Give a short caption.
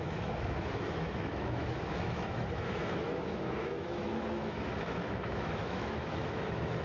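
Several demolition derby cars' engines revving hard at once, their pitch repeatedly rising and falling as the drivers accelerate and back off, with the knocks of cars colliding mixed in.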